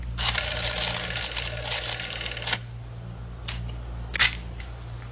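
Small handheld metal gadget whirring with a rapid run of mechanical clicks for about two and a half seconds, followed by two separate sharp clicks.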